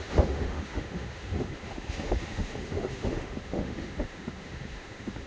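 Small waves washing and splashing against shoreline rocks in irregular surges, with wind buffeting the microphone in a low rumble.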